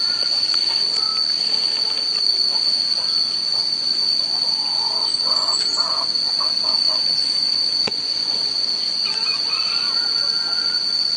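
Dawn countryside ambience: a steady, high-pitched insect drone with scattered short bird calls, and a single sharp click about eight seconds in.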